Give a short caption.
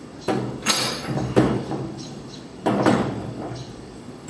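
Metal knocks and clanks, about four or five at uneven spacing, each with a short ringing after it, as a long bolt is worked into the bandsaw's riser block and frame.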